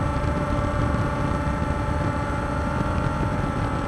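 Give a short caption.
Walkera Scout X4 quadcopter's electric motors and propellers running steadily in flight, heard up close from the drone itself: an even whine of several steady tones over a low rumble.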